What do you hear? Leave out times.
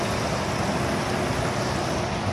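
Steady rushing of spring water flowing from the pool, with wind gusting on the microphone.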